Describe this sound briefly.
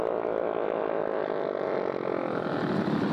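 Mini bike small engines running and revving, cut together from several clips.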